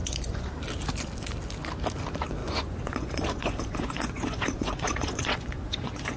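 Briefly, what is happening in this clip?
Close-up eating of a grilled chicken chop: irregular bites and chewing with frequent small crunches and clicks throughout.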